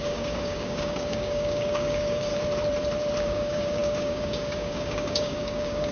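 Makita MLT100 table saw motor running free with no wood being cut, a steady even hum, over a patter of rain. One sharp tick comes near the end.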